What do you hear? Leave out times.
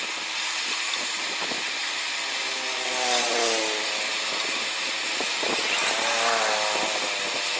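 Handheld butane gas blowtorch burning with a steady hiss.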